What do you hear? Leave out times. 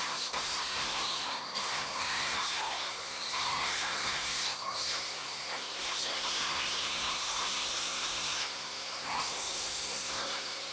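Handheld hairdryer blowing hard, a loud rush of air over a steady motor whine, aimed into a Newfoundland puppy's mouth so his loose lips flap in the airflow.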